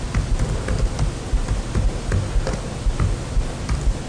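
Laptop keyboard being typed on: a dozen or so separate key clicks in an uneven rhythm, about three a second.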